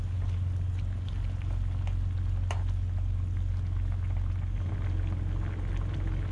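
Pot of kimchi stew with pork and tofu boiling, bubbling with scattered small pops, over a steady low hum.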